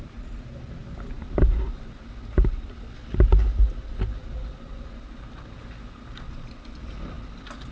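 Steady low rumble of a dive boat's engine idling at the dock, with four heavy thumps and knocks between about one and a half and four and a half seconds in as scuba gear is handled aboard, and a few light clicks near the end.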